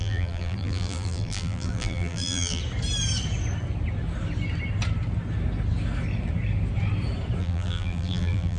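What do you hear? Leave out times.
Outdoor ambience: a steady low rumble.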